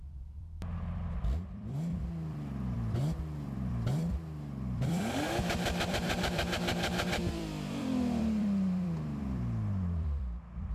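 BMW M52-family straight-six revved in several quick blips, then held against the rev limiter with a fast stutter for about two and a half seconds before the revs fall back to idle. The limiter, reset to around 7,000 rpm in the reflashed Siemens MS41 ECU, cuts in where intended.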